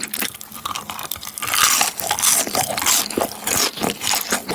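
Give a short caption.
Close-miked crunching and chewing of guobaorou, crispy starch-battered fried pork, in many quick crisp crunches.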